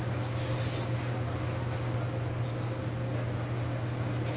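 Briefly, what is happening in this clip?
Hand-scrubbing of a vinyl kitchen floor.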